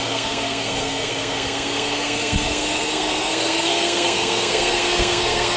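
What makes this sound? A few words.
hand mixer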